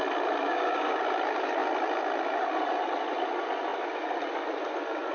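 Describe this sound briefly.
Tractor diesel engine running under load, with the steady clanking and rattling of a crawler-track rotary attachment churning through flooded paddy mud.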